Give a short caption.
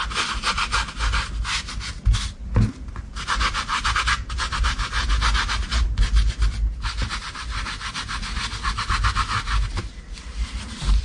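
A sponge dabbing and rubbing acrylic paint over torn masking tape on a wooden panel.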